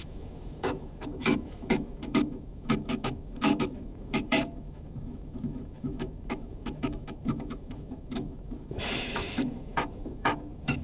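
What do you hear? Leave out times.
Light, irregular clicks and taps of printer parts being handled.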